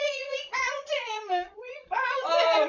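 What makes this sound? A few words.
human voice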